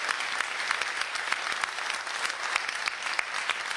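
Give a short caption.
Theatre audience applauding a curtain call: dense, steady clapping.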